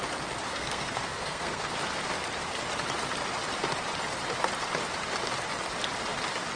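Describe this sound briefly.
Steady rain falling on a parked car, with many small drop ticks over an even hiss.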